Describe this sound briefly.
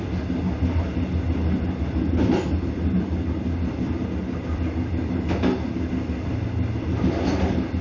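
Passenger train running along the track, heard from its rear end.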